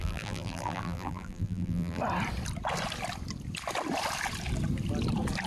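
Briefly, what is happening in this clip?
Water splashing and sloshing as gloved hands dig and stir in waist-deep muddy water, in a string of short uneven splashes over a steady low rumble.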